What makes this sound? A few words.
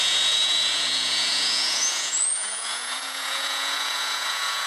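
engine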